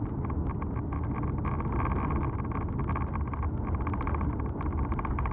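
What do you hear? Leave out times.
A car driving: steady road and engine noise heard from inside the moving vehicle, dull and muffled on a rain-soaked camera microphone, with light crackling throughout.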